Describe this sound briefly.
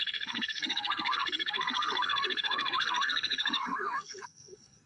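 Jungle bush quail calling.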